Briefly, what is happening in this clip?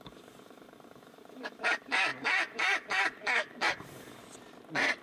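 Duck quacking in the mallard pattern.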